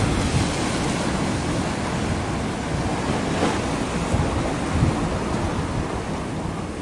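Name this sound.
wind and waves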